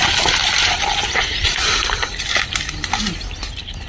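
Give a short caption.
Dry scrub and thorny branches rustling and crackling as people push through them on foot.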